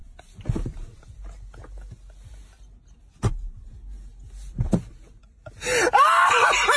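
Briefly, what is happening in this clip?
A man laughing hard: scattered short gasping bursts.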